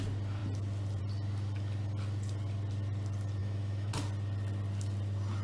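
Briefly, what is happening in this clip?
A steady low hum at an even level.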